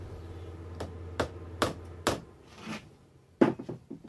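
A soft-faced mallet tapping a steel milling vise about six times to nudge it square with the mill's travel while it is being trammed, the last tap the loudest. A steady low hum underneath stops about two seconds in.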